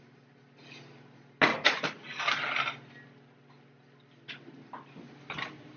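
Cast iron skillet clattering as it is taken out of the oven and set down on the electric stovetop: a loud burst of metal knocks and rattling about one and a half seconds in, then a few lighter knocks and clicks.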